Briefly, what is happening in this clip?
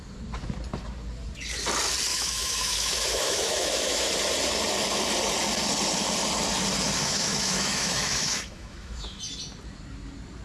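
Tap water gushing into a small glass tank.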